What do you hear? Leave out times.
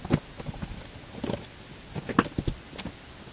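Irregular small clicks and taps of a long precision screwdriver working screws out of a plastic Bluetooth speaker's case, with hands shifting the case on the bench.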